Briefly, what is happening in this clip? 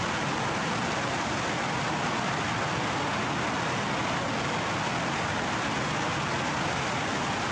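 Steady, dense hiss of heavy rain falling on forest foliage, unchanging throughout.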